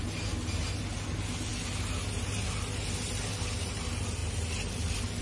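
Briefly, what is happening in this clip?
Dual-head CO2 laser cutter running while it cuts mirror-gold acrylic sheet: a steady, loud machine hum with a constant hiss over it, from the cutter's fans and air supply.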